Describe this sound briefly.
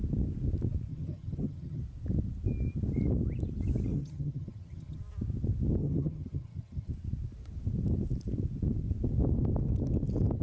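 Wind buffeting the microphone outdoors: a gusty low rumble that swells and dips throughout.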